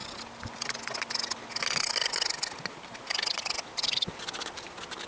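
Hand sanding a Stanley No. 3 plane's rosewood tote with sandpaper: bursts of short, scratchy rasping strokes, the loudest about one and a half seconds in and again around three and a half seconds in. The sanding takes off the old, grimy finish before refinishing.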